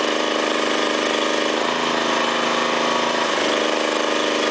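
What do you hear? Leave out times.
Small engine driving a truck-mounted hydraulic well-pulling rig, running steadily while a monitor-well casing is pulled from cement grout. Its pitch dips and recovers several times as the load changes.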